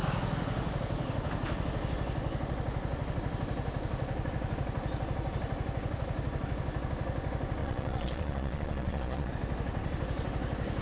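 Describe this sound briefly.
Motorcycle riding along a road: the engine runs steadily under a dense rush of road noise, with other traffic around.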